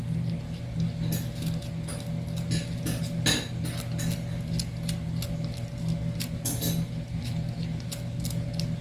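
A kitten chewing and crunching on pieces of fish, making irregular small clicks and crunches that come thickest about three and a half and six and a half seconds in. A steady low hum runs underneath.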